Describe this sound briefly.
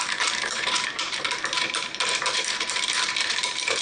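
Ice cubes rattling and clinking against the inside of a lidded glass cup as it is shaken, a quick, steady run of small clicks.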